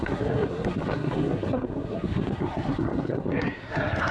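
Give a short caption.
Wind buffeting the camera microphone.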